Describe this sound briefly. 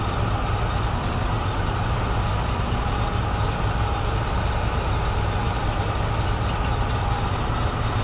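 Peterbilt truck's diesel engine running steadily with a constant low drone, heard from inside the cab while the truck moves slowly.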